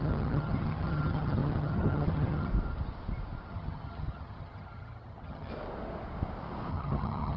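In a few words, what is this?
wind noise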